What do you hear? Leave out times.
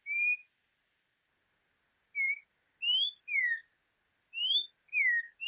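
Orange-backed troupial (João-pinto) singing: loud, clear whistled notes, some sliding up, some sliding down and some held level, given in short phrases of one to six notes with pauses between them.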